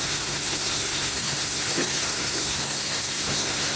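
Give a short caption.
Heavy rain pouring down steadily onto a flooded yard, a dense even hiss.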